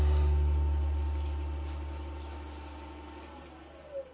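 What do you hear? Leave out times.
Axminster AT1628VS variable-speed wood lathe running with a steady motor hum and whine that slowly grows quieter.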